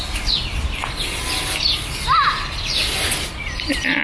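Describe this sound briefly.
Small birds chirping and twittering over a low rumble.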